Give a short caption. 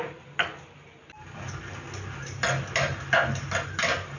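Cashews frying in hot ghee in a small metal tadka pan, with a metal spoon clinking and scraping against the pan as they are stirred.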